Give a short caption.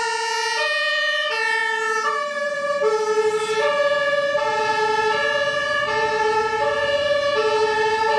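Max B. Martin 2297GM compressed-air two-tone horn on a Mercedes-Benz Sprinter baby intensive-care ambulance, sounding the alternating high-low German emergency signal.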